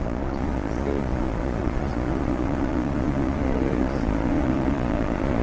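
Approaching train heard through the woods as a steady low rumble, with a faint held drone in the middle.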